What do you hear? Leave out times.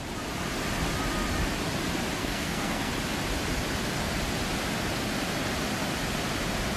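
Sea surf breaking and washing in over a flat, shallow sandy beach, a steady rush of water.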